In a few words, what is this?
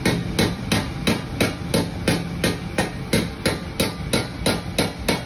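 hammer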